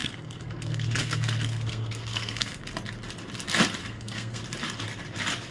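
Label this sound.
plastic packaging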